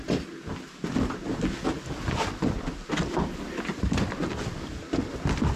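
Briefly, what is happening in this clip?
Footsteps crunching and scuffing over loose rock rubble, with stones knocking and clattering underfoot at an irregular pace.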